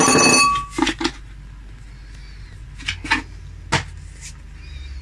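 A ringing clink of kitchenware at the start, then a few light knocks and one sharp tap about four seconds in, as a bowl and a custard powder container are handled.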